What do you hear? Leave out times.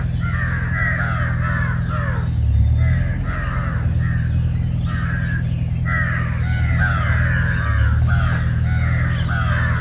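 Many birds calling at once in a dense, overlapping chatter, over a steady low hum.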